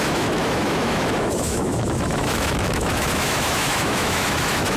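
Wind buffeting the microphone on a small boat under way, over the rush of water against the hull, loud and steady.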